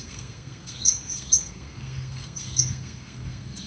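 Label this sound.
bird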